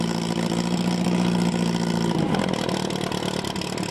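Portable fire pump's engine running at a steady pitch, its note dropping away a little over halfway through.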